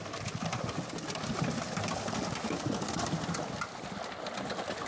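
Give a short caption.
Fish thrashing in a tightened seine net at the water's surface, giving rapid, irregular slaps and splashes of water.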